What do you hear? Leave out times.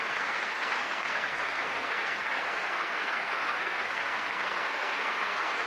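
Large theatre audience applauding steadily, a dense, sustained clapping, with a few brief calls rising above it now and then.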